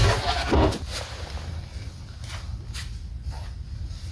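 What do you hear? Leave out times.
Handling sounds from joining two aluminium track-saw guide rails with a connector.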